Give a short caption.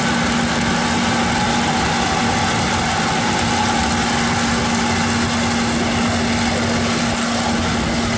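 Kukje KC100 six-row rice combine harvester running while cutting and threshing rice: a steady engine drone with a constant hum over the rush of the threshing machinery.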